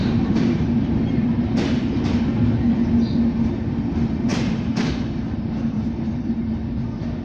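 Bangladesh Railway Intercity passenger coaches rolling past, wheels clacking over rail joints in pairs about half a second apart over a steady rumble. The sound slowly fades as the last coach moves away.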